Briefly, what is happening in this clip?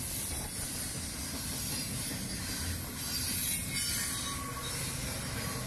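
Double-stack intermodal freight train rolling past: a steady low rumble of steel wheels on the rails.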